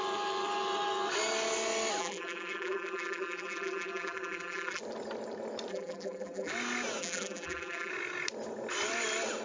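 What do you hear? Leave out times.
Electric motors of a Huina 1592 RC excavator whining as the arm, bucket and swing move while it digs and dumps soil.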